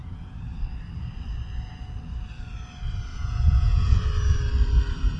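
Radio-controlled model airplane making a low pass at full throttle. Its engine note grows loudest about three and a half seconds in and falls in pitch as it goes by.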